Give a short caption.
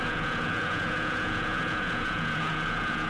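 Honda GL1800 Gold Wing's flat-six engine and road noise while riding at a steady pace, heard through a cheap action camera mounted on the bike. Loud and steady, with a steady high-pitched whine over it.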